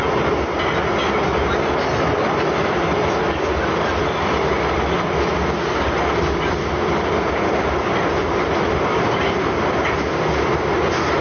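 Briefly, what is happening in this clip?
Metro train running through a tunnel, heard from inside the carriage: a loud, steady rolling noise of wheels on rails and the car body.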